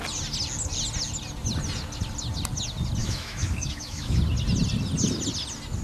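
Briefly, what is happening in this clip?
A couple of footsteps crunching on a dirt road.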